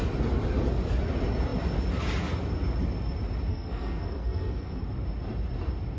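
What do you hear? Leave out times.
Freight cars rolling past on the rails, a steady rumble of wheels.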